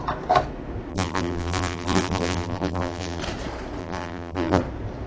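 Trading cards and their packaging being handled: irregular crinkling and rustling with a few sharp clicks, busiest in the middle.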